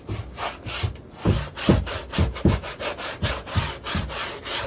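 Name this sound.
canvas scrubbing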